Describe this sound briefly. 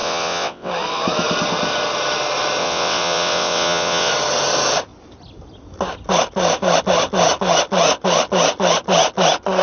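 Power drill-driver running, most likely tightening a steel hose clamp.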